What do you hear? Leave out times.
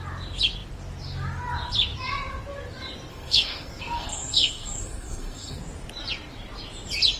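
Small birds chirping.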